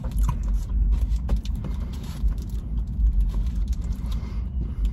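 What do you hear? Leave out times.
A person biting into and chewing a cheeseburger close to the microphone, with small wet clicks and soft crunches, over a steady low hum.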